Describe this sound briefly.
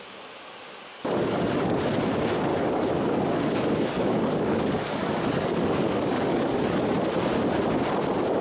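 Mountain waterfall: white water rushing over a rock lip heard up close, a loud, steady, dense rush.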